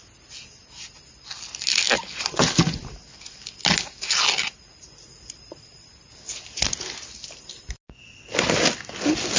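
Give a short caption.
Machete cutting at the base of a young bamboo shoot among dry leaf litter: irregular crunches and tearing sounds, over a steady high hiss.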